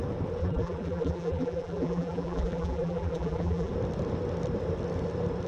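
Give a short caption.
Steady rush of wind over the microphone of an action camera mounted on a road bike at about 36 km/h, mixed with the rumble of the bike's tyres on asphalt and a steady hum underneath.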